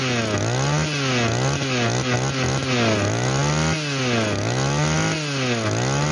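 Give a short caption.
Kioritz (Echo) 23.5 cc two-stroke brush-cutter engine being pull-started.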